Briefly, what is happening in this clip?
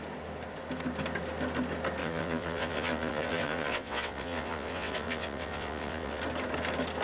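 Rock saw on a Huddig 1260 backhoe loader, its diesel engine running steadily with the toothed saw wheel spinning.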